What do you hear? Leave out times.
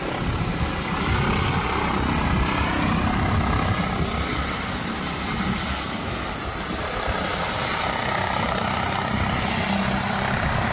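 Helicopter hovering close by, its rotor and engine running steadily.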